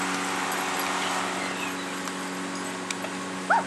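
Steady background hiss with a faint low hum. Near the end comes one short, rising dog whimper.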